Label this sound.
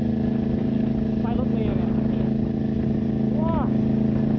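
motorcycle engine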